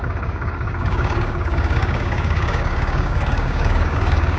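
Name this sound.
engine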